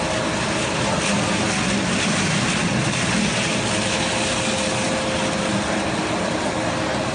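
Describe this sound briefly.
Steady hum and whir of a running pet food extrusion line's machinery, with a few constant drone tones.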